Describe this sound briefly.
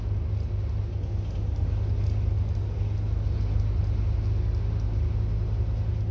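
Scania N230UD double-decker bus under way, heard from inside the top deck: a steady low drone from its five-cylinder diesel engine and drivetrain, mixed with road noise.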